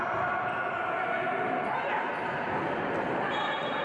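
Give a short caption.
Basketball game in an echoing sports hall: a basketball bouncing on the court floor amid voices and shouts from players and spectators, with short high squeaks.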